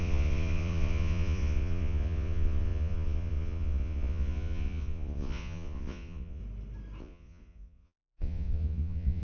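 A JCB telehandler's diesel engine running steadily as the machine moves, fading out about seven and a half seconds in. After a short break, a steady low rumble of wind on the microphone.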